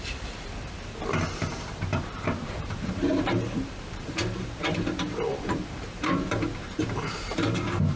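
Irregular clicks and light metal taps from hand-fitting a replacement thermal release device inside a Rheem gas water heater's burner compartment, the sharpest knocks late on.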